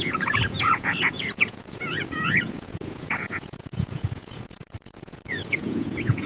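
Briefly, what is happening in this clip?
Crested lark singing faintly: quick, twittering and warbling notes in two runs.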